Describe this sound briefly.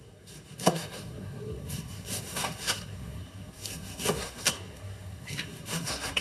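Kitchen knife slicing boiled meat on a wooden cutting board: a sawing rub as the blade draws through the meat.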